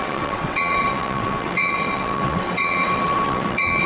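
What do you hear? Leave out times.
Amtrak Capitol Corridor passenger train pulling into the station.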